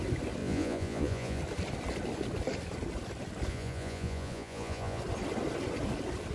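Sea waves washing over a rocky shore, a steady, restless noise with some wind rumble on the microphone.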